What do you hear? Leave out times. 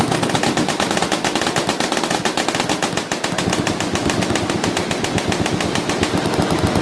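Continuous automatic machine-gun fire: a dense, unbroken rattle of rapid shots.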